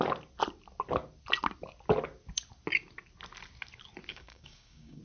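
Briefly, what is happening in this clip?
A person biting into and chewing sweet bread and pastry, with crackling, crunchy bites and chewing.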